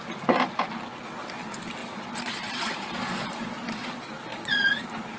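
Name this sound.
rain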